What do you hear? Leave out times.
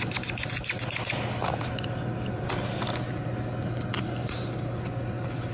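Felt-tip art marker scratching on a colouring-book page in quick back-and-forth strokes, coming in spells.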